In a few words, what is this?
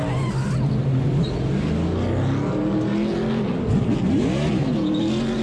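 race car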